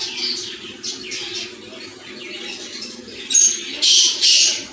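Birds chirping: faint short chirps at first, then four louder chirps in quick succession near the end, over a low steady hum.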